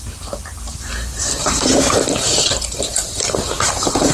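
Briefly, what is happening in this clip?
Close-up biting and chewing of soft Korean fish cake (eomuk), a run of short wet clicks and smacks.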